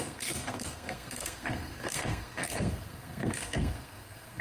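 Socket ratchet clicking in short bursts, about one every half second at an irregular pace, as it tightens the nut on a windshield wiper arm.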